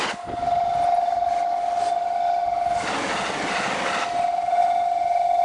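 Level-crossing warning bell ringing as a steady tone, twice drowned out by the rush of a train passing over the crossing: near the start and again from about two and a half seconds in.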